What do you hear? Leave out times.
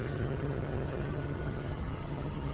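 Motor vehicle on the move: steady engine and road noise.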